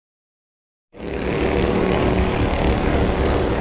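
Race car engines running at speed around a short oval track, a steady drone that fades in about a second in after silence.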